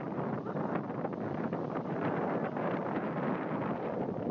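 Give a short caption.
Heavy ocean surf breaking and washing up the beach, with strong wind buffeting the microphone.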